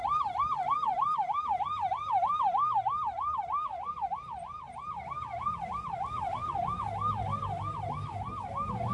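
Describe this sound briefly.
Emergency vehicle siren in a fast yelp.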